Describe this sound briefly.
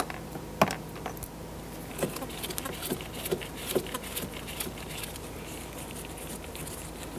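Irregular light clicks and plastic rattles of a Phillips screwdriver working the retaining screws out of a car's plastic interior door trim.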